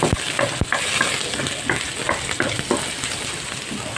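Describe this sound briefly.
Minced garlic sizzling in hot oil in a non-stick wok, stirred with a wooden spatula that taps and scrapes against the pan at irregular intervals.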